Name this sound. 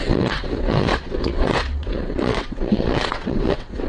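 chewing ice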